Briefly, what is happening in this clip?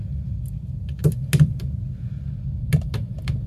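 Irregular sharp taps and clicks, about ten of them, as a cat's paw and claws strike a suction-cup spring toy and the hard tabletop it is stuck to. A steady low hum runs underneath.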